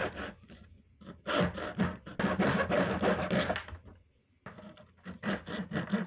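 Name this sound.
hand saw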